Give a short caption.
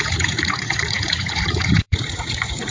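Small pond fountain jet splashing steadily into the water.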